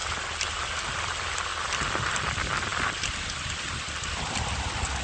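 Rain on a wet road: a steady hiss with many scattered raindrop ticks and a low rumble underneath.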